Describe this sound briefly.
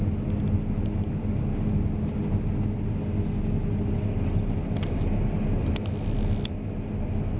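Case IH combine harvester's diesel engine and threshing machinery running steadily while cutting wheat.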